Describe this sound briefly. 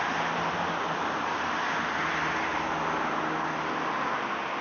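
Road traffic noise.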